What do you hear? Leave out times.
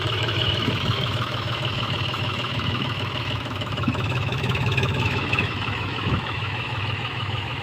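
John Deere 5105 tractor's three-cylinder diesel engine working as it pulls a trailer up a dirt ramp.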